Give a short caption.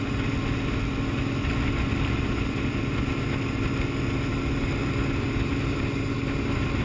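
Honda CBR600F's inline-four engine running at a steady cruise, with wind rushing over the microphone.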